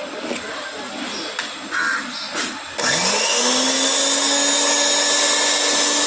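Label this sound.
mixer grinder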